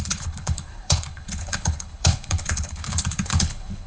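Typing on a computer keyboard: a run of quick, irregular key clicks as words are typed in.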